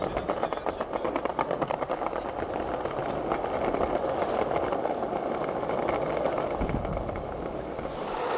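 Skateboard wheels rolling over stone paving: a steady rumble dense with rapid small clicks from the joints.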